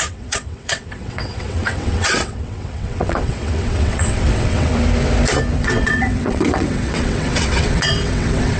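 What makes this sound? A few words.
hammer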